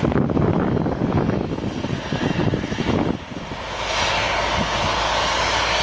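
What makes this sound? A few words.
jet engine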